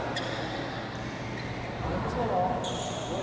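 Badminton rally: three sharp racket strikes on the shuttlecock, each with a short ringing ping, echoing in a large hall with voices in the background.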